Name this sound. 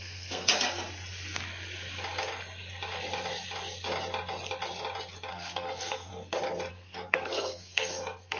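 ladle stirring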